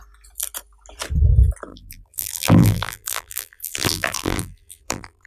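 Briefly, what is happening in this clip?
Slime and soft clay decorations being squished and kneaded by hand in a plastic tub: irregular sticky pops, clicks and crackles, coming in spells of several at a time.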